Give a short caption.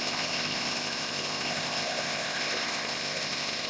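Eurocopter AS350 Écureuil helicopter running on the ground with its main rotor turning: a steady turbine whine over the rapid beat of the rotor blades, loud and unchanging.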